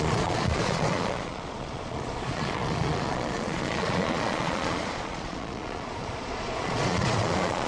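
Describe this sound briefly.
Ocean surf breaking on a shore.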